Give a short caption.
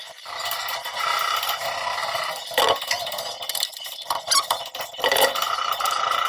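White PP-R plastic water pipes and fittings being handled, knocking and scraping against each other in scattered clicks and knocks, a few of them louder.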